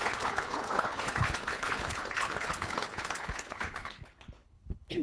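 Audience applauding, dense clapping that fades out after about four seconds.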